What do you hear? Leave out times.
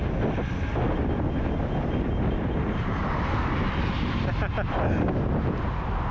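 Wind rushing and buffeting on the microphone, mixed with tyre and road noise, while riding fast at roughly 30 to 60 km/h.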